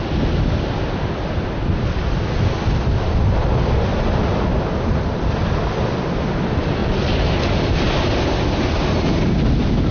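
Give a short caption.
Waves breaking on a beach, with wind rumbling on the microphone.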